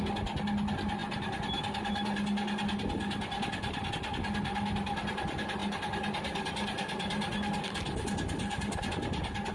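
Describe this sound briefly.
Miniature steam railway train running, heard from an open passenger carriage: a steady rumble of wheels on the track with a constant low hum.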